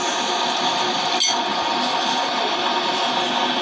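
Steady background hiss and hum with one short, sharp click about one and a half seconds in. The sound cuts off abruptly just before the end.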